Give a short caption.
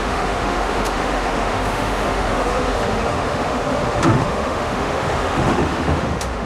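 Tatra 813 8x8 truck's diesel engine running steadily as it crawls through mud.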